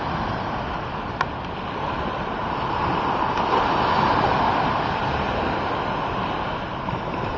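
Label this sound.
ocean surf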